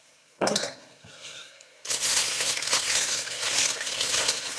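A glass bowl clinks as it is set down about half a second in, with a lighter knock just after. From about two seconds in, a plastic oven cooking bag crinkles steadily as it is gathered up and lifted.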